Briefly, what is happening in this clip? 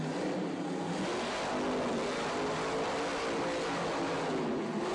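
Monster truck engine revving hard as the truck spins donuts on a dirt arena floor, the revs rising and falling without a break. Loud.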